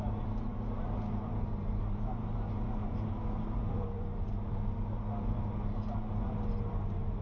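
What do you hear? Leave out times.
Cab-interior sound of a Claas Jaguar 870 self-propelled forage harvester at work, its engine and chopping drivetrain running at steady working speed with a deep, even hum.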